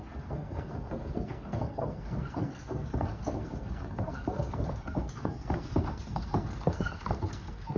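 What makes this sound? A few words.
knocking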